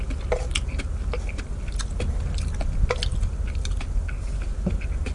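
A person chewing a mouthful of pan-fried vegetable gyoza with bean sprouts, making many small irregular mouth clicks over a steady low rumble.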